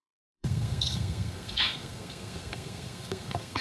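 Silence for the first half-second, then ambience at an outdoor softball field: a low rumble, a single brief loud noise just under two seconds in, and a few faint clicks near the end.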